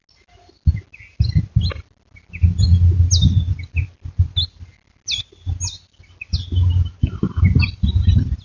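Birds chirping: scattered short high chirps and quick falling whistles. Low gusts of wind rumble on the microphone now and then.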